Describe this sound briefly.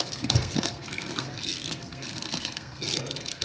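Handling noise of stiff insulated wires being bent and worked around a breaker panel.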